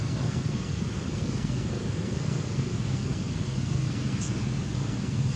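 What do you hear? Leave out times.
Steady low rumbling background noise with a faint hum, unchanging throughout.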